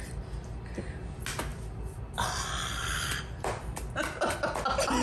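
A baby-powdered hand slapping a face once, about one and a half seconds in, followed by a breathy burst of about a second and then bursts of laughter near the end.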